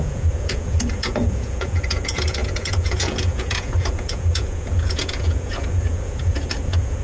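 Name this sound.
hand tools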